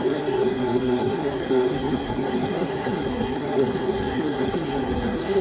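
AGU electric kettle heating water toward the boil: a steady hiss and hum with a low steady tone, as fine bubbles form on the bottom while the kettle is being descaled.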